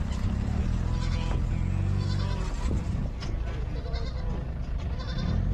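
Pickup truck's engine running at low revs as the truck creeps slowly forward, a steady low hum.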